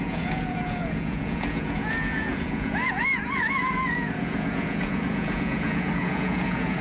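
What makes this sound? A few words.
train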